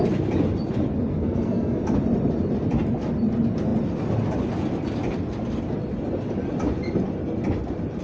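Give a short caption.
Loaded freight wagons of a slow freight train rolling past close by, their wheels rumbling and clicking over the rail joints.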